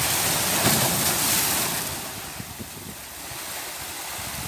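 Sea waves breaking against shoreline rocks: a wash of surf that swells about a second in and then eases off, with wind buffeting the microphone.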